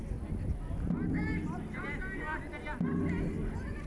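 Jugger timekeeping drum struck twice, about two seconds apart, each beat a sharp knock with a short low ring, counting off the game's stones; players' shouts in between.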